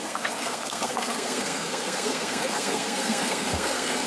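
Shallow river running steadily over rocks, a continuous rush of flowing water.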